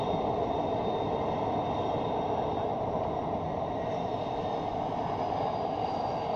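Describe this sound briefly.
Lockheed Martin F-35A fighters' turbofan engines running at taxi power, heard from a distance as a steady rumble with a faint high whine.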